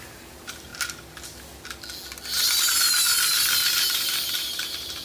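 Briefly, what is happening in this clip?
Plastic toy trucks rolling across a tiled floor, their wheels rattling and clicking.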